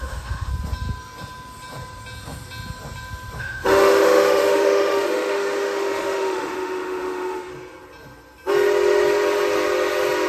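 Nickel Plate Road 765, a 2-8-4 Berkshire steam locomotive, blowing its chime steam whistle in two long blasts: the first starts suddenly about three and a half seconds in and dies away, the second follows about a second later and holds on. Before the whistle, the locomotive's exhaust beats faintly and evenly.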